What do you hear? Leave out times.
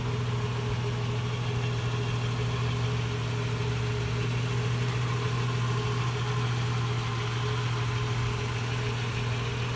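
A 1966 Plymouth Valiant Signet's engine idling steadily, a low even hum.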